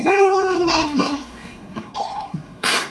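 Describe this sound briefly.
A young baby laughing.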